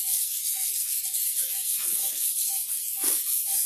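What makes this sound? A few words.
whiteboard eraser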